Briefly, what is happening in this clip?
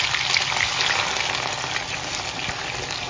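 Sliced onions dropped into hot refined oil in a kadhai, sizzling hard with crackles. The hiss starts suddenly and slowly eases as the onions begin to fry.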